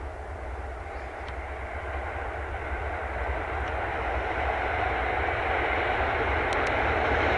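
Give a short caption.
Keisei electric train approaching on the line.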